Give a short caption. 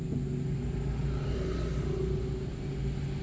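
Car driving along a town road in light traffic: steady engine and tyre rumble.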